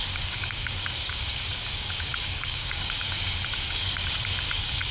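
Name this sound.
reversing alarm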